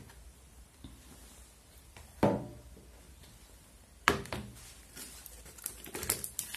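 Hands scooping moist potting soil in a plastic bucket and dropping it into a small plastic cup: faint rustling and pattering of soil, with two short knocks about two and a half and four and a half seconds in.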